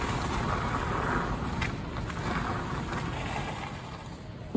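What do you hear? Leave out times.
Wind rumbling on the microphone outdoors, a steady low buffeting with a couple of faint clicks.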